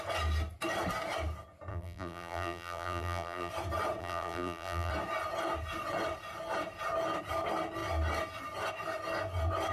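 Plastic spatula scraping round the bottom of a stone-coated nonstick pan, stirring a little water and sugar, in repeated rasping strokes.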